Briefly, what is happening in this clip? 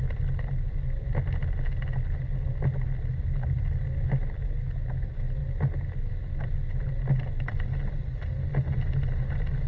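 Car driving on a snow-covered road, heard from inside the cabin: a steady low rumble of engine and tyres.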